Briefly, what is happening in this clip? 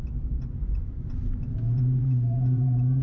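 A Dodge Charger SRT Hellcat Redeye's supercharged V8 is heard from inside the cabin as the car drives off.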